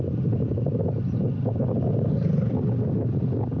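Wind buffeting the microphone of a camera on a moving road bicycle: a steady, loud low rumble.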